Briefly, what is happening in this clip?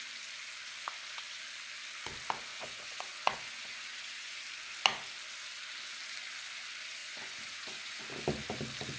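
Sliced beef and garlic frying on a flat griddle, a steady high sizzle.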